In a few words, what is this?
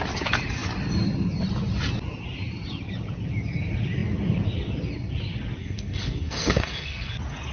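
ambience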